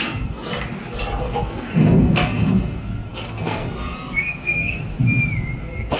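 Scattered knocks and a few dull thuds as a precast concrete lintel is worked into place on a steel lifting jack above a doorway. A thin wavering whistle comes in about halfway through.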